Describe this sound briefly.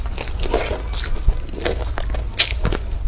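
Close-miked biting and chewing of fried pork ribs: a steady stream of short, irregular clicks and crunches from the mouth and food.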